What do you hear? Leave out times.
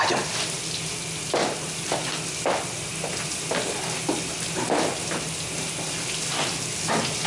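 Showers running in a tiled washroom: a steady hiss of spraying water.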